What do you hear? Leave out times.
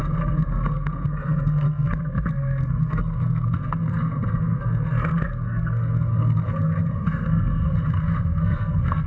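Onboard sound of a Power Racing Series electric kart driving at speed: a steady low rumble with constant rattling and clatter from the car and its camera mount.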